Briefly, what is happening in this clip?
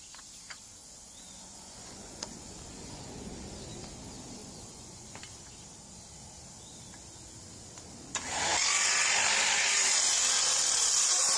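Corded circular saw (skill saw) cutting through a rough slab board in two passes.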